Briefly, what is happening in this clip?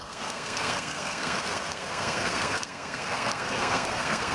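Heavy summer rain pelting a pond's surface and the reeds, a dense steady hiss.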